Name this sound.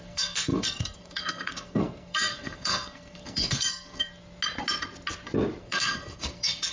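metal tools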